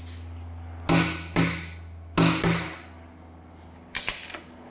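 Click-type torque wrench clicking out at its set 118 Nm on a crankshaft pulley bolt, showing the bolt has reached torque. Six sharp metallic clicks in three close pairs.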